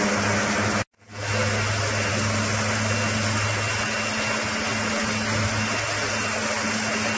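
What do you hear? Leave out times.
Karcher K2 electric pressure washer running steadily with its dirt blaster rotary lance, the pump's steady hum under the loud hiss of the high-pressure jet hitting the paving slab.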